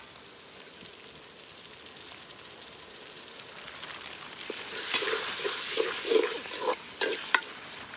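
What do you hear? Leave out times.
Onions, chillies and freshly added chopped tomatoes sizzling in a metal cooking pot, with a clatter as the plate is lifted away.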